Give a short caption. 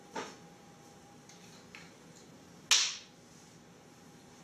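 Glass liqueur bottles and a steel jigger being handled on a tabletop bar: a few sharp knocks and clinks.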